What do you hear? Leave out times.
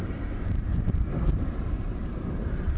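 Wind buffeting the microphone in a steady, gusty low rumble.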